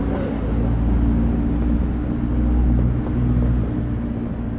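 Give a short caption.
City street ambience.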